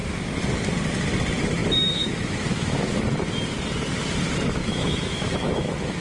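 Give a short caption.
Busy road traffic ridden through at close range: the steady running of many motorcycle and scooter engines with road noise, and now and then brief high beeps.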